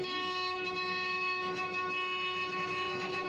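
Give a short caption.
CNC router spindle running at high speed with a steady whine and a stack of overtones while the bit carves into a block of wood, with a few faint ticks from the cut.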